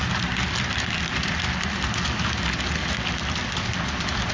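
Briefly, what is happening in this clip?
Model railroad freight train rolling past, its wheels clicking steadily over the rail joints and crossing track.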